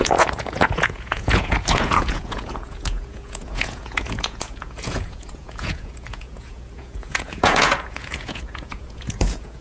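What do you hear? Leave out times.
Hands squeezing and kneading thick homemade slime packed with glass pebbles: wet crackling and popping squishes in irregular bursts, with quieter pauses between handfuls.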